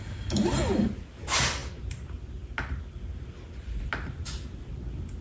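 A few faint, separate clicks from the control knob on a Compass handheld CNC router's control board, worked by hand while the X and Y axes are zeroed; the router is not running.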